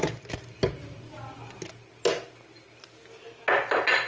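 Pieces of chopped apple dropping into a plastic blender jar: a scatter of light knocks, the sharpest a little over two seconds in and two more close together near the end.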